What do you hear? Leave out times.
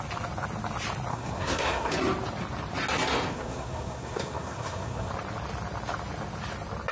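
Clams cooking in an aluminium wok.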